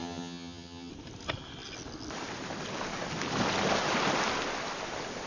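Surf washing up the beach, with wind buffeting the microphone as a low rumble; the wash of a wave swells louder about three seconds in.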